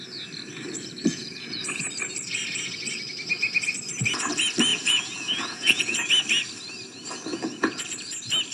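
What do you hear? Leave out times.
Birds singing and chirping, several at once, in a continuous outdoor chorus of short, quick calls and trills.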